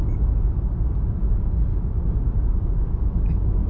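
Steady low rumble of road and wind noise inside the cabin of a 2020 Subaru Outback Limited cruising at road speed, with a little wind noise from a slightly windy day.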